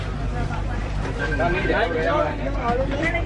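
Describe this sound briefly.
Several people talking at once in a crowded ferry passenger cabin, over a steady low hum.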